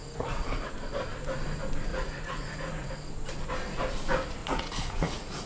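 Golden retriever puppy panting in quick, rhythmic breaths, about two a second.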